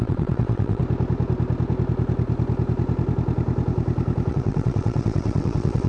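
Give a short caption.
Honda CB500F's 471 cc parallel-twin engine idling steadily through its stock exhaust, an even, unchanging pulse.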